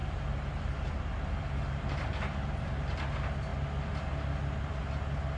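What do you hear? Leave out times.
Pickup truck engine idling steadily while towing a loaded container trailer.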